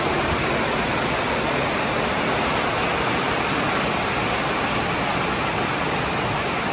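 Heavy monsoon-like rain pouring down steadily, a dense and even rush of water.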